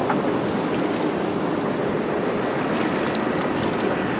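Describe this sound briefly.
Steady wind and choppy sea water around a small open boat, with a few faint ticks.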